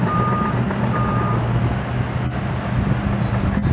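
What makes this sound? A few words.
reversing alarm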